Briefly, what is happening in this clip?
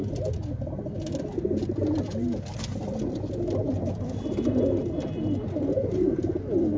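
A loft full of domestic pigeons cooing together, many overlapping coos that rise and fall in pitch without a break.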